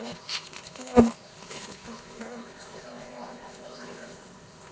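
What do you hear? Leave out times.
Honeybees from a swarm nesting in cracks of a brick wall, buzzing continuously, with individual bees flying close past in louder swelling passes. There are a few sharp knocks along the way. The bees are angry.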